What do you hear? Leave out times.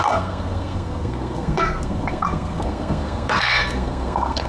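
Boiling water sloshing inside small glass mason jars as they are shaken and emptied to sterilize them, in about five separate bursts, with clinks of glass and metal lids.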